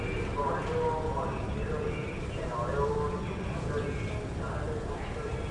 Announcement from passing scrap dealer